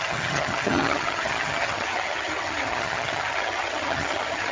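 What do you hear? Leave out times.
Steady rushing of a river flowing along the bank, with faint low knocks beneath it.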